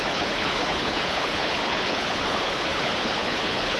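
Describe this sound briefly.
Small waterfall cascading over rocks into a stream: a steady, even rush of falling water.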